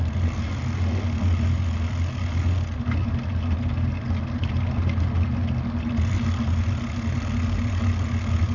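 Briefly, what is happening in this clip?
Steady low rumble of wind and road noise picked up by a bicycle-mounted action camera while riding.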